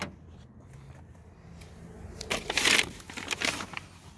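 A click from the car door as it is opened, then rustling and shuffling of clothes against the seat as someone climbs into the driver's seat of a 2010 Lexus IS 250. The rustling is loudest about three seconds in.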